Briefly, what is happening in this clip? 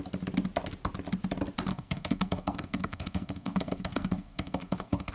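Typing on an M1 MacBook Air's scissor-switch keyboard.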